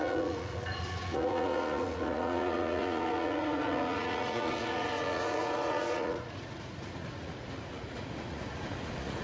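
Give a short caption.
CSX freight locomotive's air horn blowing long blasts for a grade crossing over the low rumble of its diesel engine.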